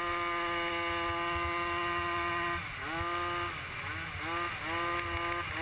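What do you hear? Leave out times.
A youth 90 cc racing ATV's small single-cylinder engine, heard from on board, revs up and backs off again and again through the turns. In the later part it holds steady high revs along the straights, rising slightly, with wind rumbling on the microphone underneath.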